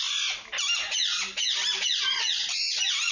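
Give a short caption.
A flock of parakeets calling with shrill, overlapping screeches.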